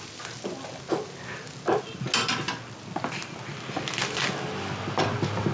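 Seafood sizzling in wire grill baskets over a hot coconut-husk fire, with irregular sharp clinks and clatters as the grill and baskets are handled.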